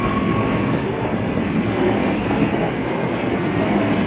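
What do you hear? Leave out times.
Hankyu 1300 series electric train pulling out of the station and accelerating past: the traction motors whine, rising in pitch as it gathers speed, over the rumble and clatter of its wheels on the rails.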